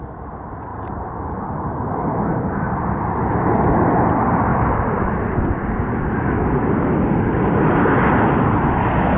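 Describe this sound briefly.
A large aircraft's engines flying low past the spotter.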